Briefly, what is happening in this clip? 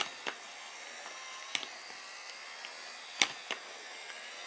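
Small plastic remote-control robot T-rex toy walking: a handful of sharp, irregularly spaced plastic clicks from its feet and gear train over a faint steady hum.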